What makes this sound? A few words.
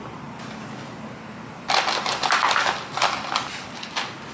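food containers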